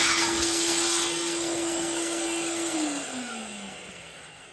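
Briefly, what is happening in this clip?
Workshop vacuum cleaner switched on with a click, spinning up to a steady whine with a rushing hiss as it sucks metal swarf out of a freshly bored steel eccentric blank.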